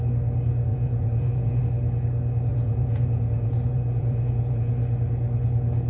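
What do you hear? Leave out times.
Steady low hum, even throughout.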